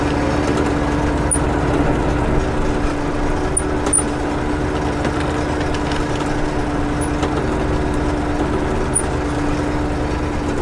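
Fishing boat's engine running steadily, a low rumble with a constant hum.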